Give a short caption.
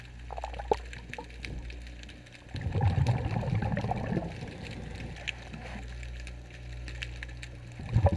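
A diver's underwater breathing.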